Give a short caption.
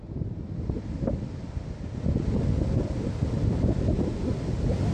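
Wind buffeting the microphone in uneven, low gusts that surge and ease, over the wash of breaking surf.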